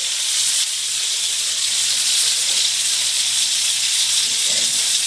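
Fish steak frying in hot oil and butter in a wok: a steady, even sizzle.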